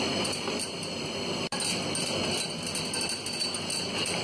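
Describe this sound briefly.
Block of cheese rubbed against a flat metal hand grater: faint, quick rasping strokes in an uneven rhythm.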